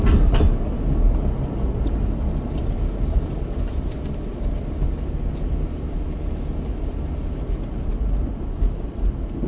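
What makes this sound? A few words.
car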